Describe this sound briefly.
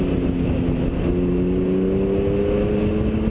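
BMW E36 M3's straight-six engine pulling hard on track, its pitch climbing through each gear and dropping sharply at the upshifts.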